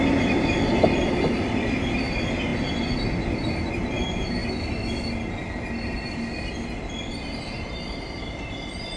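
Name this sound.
train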